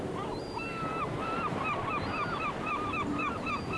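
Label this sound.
bird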